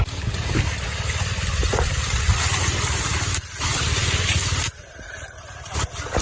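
A small engine running steadily with a low rumble, most likely the generator brought along to pump the pond dry. A few short knocks or splashes sound over it as the men wade through the mud.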